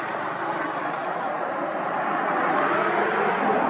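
Steady rumbling noise of motor traffic, growing a little louder toward the end.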